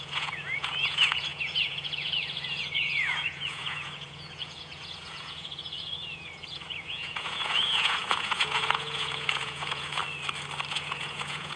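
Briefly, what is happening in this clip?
Small birds chirping and calling, many short high chirps and quick sweeping notes.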